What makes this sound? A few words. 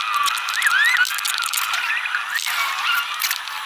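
rotary tool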